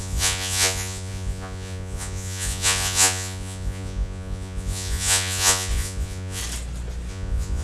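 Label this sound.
foil wrapper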